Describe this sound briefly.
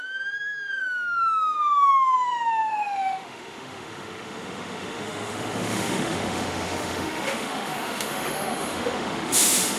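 Fire truck siren: a slow winding tone.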